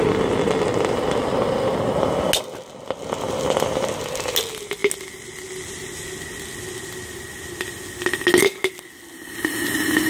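Sodium reacting violently with bromine and water in a glass flask: a loud sizzling hiss that cuts off about two and a half seconds in, then scattered sharp pops and crackles, the loudest cluster about eight and a half seconds in, over a faint steady hum.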